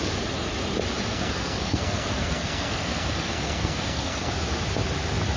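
Waterfall cascading over granite boulders into a deep pool: a steady rush of falling water, with a few brief sharp clicks over it, the loudest about half a second in.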